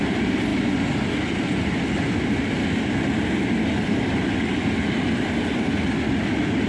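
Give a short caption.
Long freight train of open wagons loaded with coal rolling past at speed: a steady, loud rumble of steel wheels on the rails.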